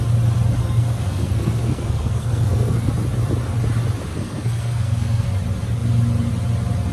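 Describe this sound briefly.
A passenger boat's engine running steadily with a deep, even hum, heard from on board.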